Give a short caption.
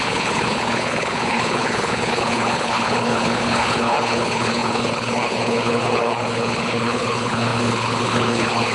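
Air ambulance helicopter's turbine engines and rotors running at lift-off power, a steady loud drone with a low hum, as it lifts off the helipad, hovers and climbs away.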